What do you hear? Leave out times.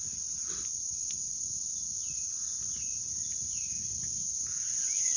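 Steady high-pitched insect chorus in summer woodland.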